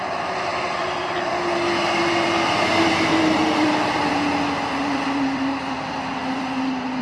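Engine noise of a vehicle passing. It swells to a peak about two and a half to three and a half seconds in and then fades, with a drone that falls slowly in pitch throughout.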